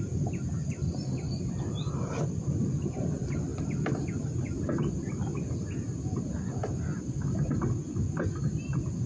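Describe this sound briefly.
Birds calling in short bursts of chirping notes over a steady high insect drone, with scattered sharp knocks and clicks from gear being handled in a metal boat.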